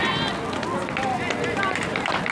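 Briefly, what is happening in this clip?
Girls' soccer players calling out to one another on the field.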